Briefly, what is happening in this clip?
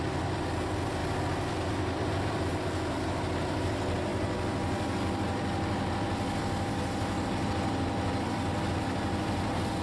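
Diesel-electric locomotive engine working hard at full power under a heavy load, heard from inside the cab: a loud, steady drone with little change while the train crawls along.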